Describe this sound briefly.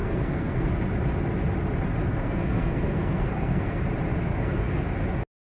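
Steady road and engine noise of a car driving at highway speed, heard inside the cabin.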